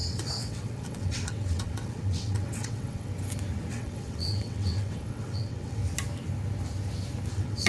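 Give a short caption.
Scattered light clicks and taps of a diecast model car being handled.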